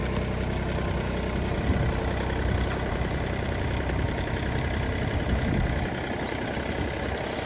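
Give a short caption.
Kubota L3408DI tractor's direct-injection diesel engine running steadily under load while it drags a cassava digger blade through the soil.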